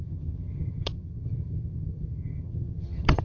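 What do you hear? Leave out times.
Inside a car's cabin while it is driven slowly: a steady low rumble of engine and tyres, with scattered sharp clicks.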